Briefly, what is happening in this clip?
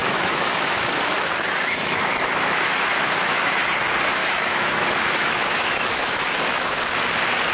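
Harley-Davidson Road King's V-twin engine running at steady cruising speed, under a constant rush of wind and road noise.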